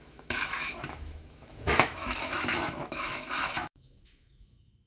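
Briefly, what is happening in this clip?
Metal spoon scraping and clinking in a metal saucepan as thick chutney is stirred and scooped out. A sharp click.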